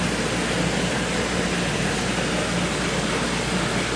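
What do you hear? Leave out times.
Steady running water and hum of a seawater tank's circulation.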